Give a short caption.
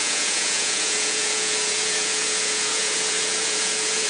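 Sawmill band saw running and cutting lengthwise through a very large mahogany log: a loud, steady rushing of the blade in the wood over a constant hum.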